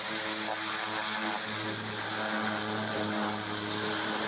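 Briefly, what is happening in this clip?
A high-pressure water jet from a washer lance hissing steadily as it blasts mud off a tank's hull, over a steady engine hum.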